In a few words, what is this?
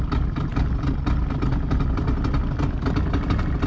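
boat engine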